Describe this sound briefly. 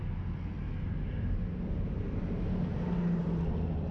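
Road traffic on the adjacent highway bridge: a steady rush of tyres and engines.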